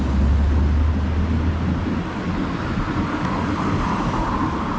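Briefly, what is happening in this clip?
Street traffic: cars passing one at a time on the adjacent road.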